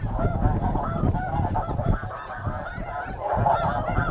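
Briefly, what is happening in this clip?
A large flock of snow geese calling overhead in a dense, unbroken chorus of many overlapping honks.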